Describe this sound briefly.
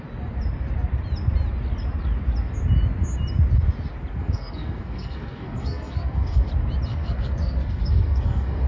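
Approaching Coaster commuter train locomotive rumbling as it nears.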